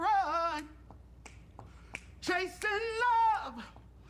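Unaccompanied singing with a wavering vibrato in two phrases, separated by a pause of about a second and a half. A few finger snaps fall in the pause.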